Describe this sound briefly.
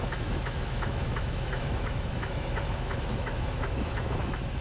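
Mercedes-Benz Actros truck's diesel engine running at low speed, heard in the cab.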